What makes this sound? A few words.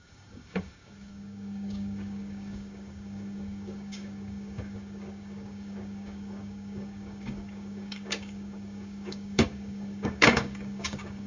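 exhaust fan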